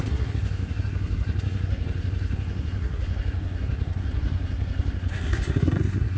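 Yamaha Ténéré 700's parallel-twin engine idling steadily with an even low pulse, and a brief louder stretch a little past five seconds in.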